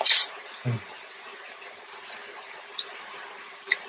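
A mouthful of spaghetti being slurped up: two quick, loud hissing sucks at the start. Then a soft low thump and a few faint clicks of eating.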